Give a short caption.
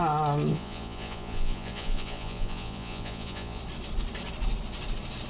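Stainless stovetop pressure cooker under pressure, its weighted valve letting out a steady high hiss of steam.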